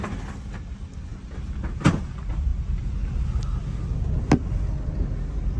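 A car driving on a rough, unpaved road, heard from inside the cabin as a steady low rumble of engine and tyres. Three sharp knocks come through, about two seconds apart.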